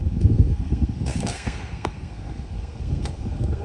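A recurve bow shot: the released string and arrow give a sharp snap about one and a half seconds in, among a few fainter knocks. Wind rumbles on the microphone throughout.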